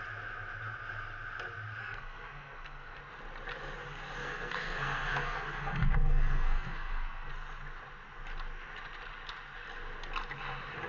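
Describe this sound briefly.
Ice hockey rink sounds heard close to a goal net: skate blades scraping on the ice and sharp clicks of sticks and puck.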